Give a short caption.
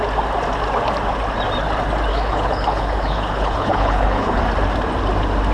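Shallow river water running over stones, a steady rushing with a low rumble underneath.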